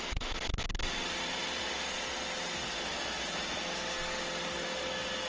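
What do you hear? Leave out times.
iRobot Roomba e5 robot vacuum running, a steady whirring hum of its suction motor and brushes with a few held tones.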